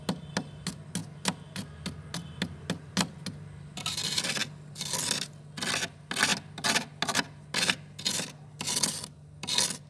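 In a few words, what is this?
frost scraping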